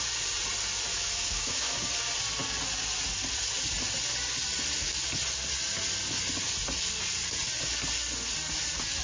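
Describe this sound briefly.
Shredded chicken sautéing in a stainless steel pan, a steady sizzle as it is stirred and tossed with wooden chopsticks, with occasional clicks of the chopsticks against the pan.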